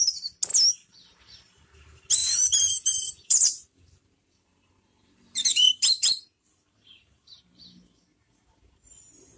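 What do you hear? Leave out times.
Caged orange-headed thrush (anis merah) singing in the 'teler' style: bursts of rapid, high, sliding whistled notes separated by pauses.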